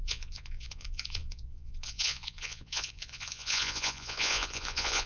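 Foil wrapper of a Pokémon TCG booster pack crinkling and tearing as it is pulled at to open it: scattered sharp crackles, one louder snap a little after two seconds, then a dense run of crinkling from about three and a half seconds in.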